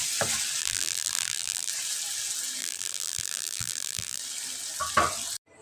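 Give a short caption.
Sliced ridge gourd (luffa) with onion and tomato sizzling in an oiled pan, with a wooden spatula scraping and knocking against the pan as it is stirred.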